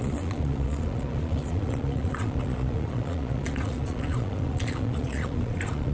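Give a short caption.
A person biting into and chewing a grilled jalapeño pepper: soft, scattered wet clicks of chewing over a steady low hum.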